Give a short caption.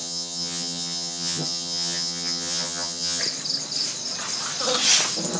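Insects chirring steadily in a high, pulsing band, with soft scuffling from a dog and a puppy play-fighting.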